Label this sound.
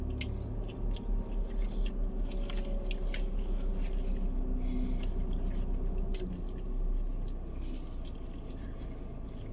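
chewing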